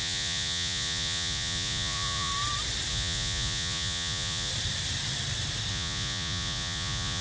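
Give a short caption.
Steady high-pitched drone of an insect chorus with a low rumble underneath.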